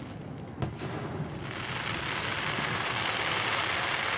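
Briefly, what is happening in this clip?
Fireworks going off.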